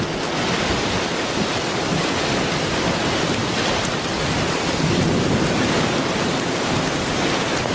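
Heavy wind-driven rain and extreme storm winds from a tornado-warned thunderstorm: a loud, steady wash of noise with many small hits of rain.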